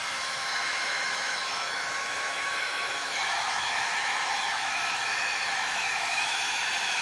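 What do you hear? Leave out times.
A mini hair dryer running steadily on its low setting, blowing poured acrylic paint across a canvas.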